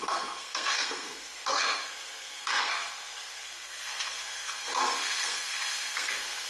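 Long metal ladle stirring crayfish in broth in a steel wok, knocking and scraping against the pan several times over the steady hiss of the wok on a high gas flame.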